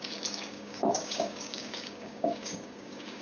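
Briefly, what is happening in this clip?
A hand kneading and squeezing a wet mass of soaked pretzel bread in a stainless steel bowl: faint, irregular wet squishes.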